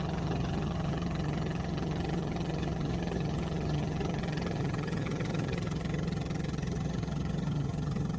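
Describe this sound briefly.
Petrol engine of a tracked remote-control mower (EGN EG750) running steadily while the mower cuts grass.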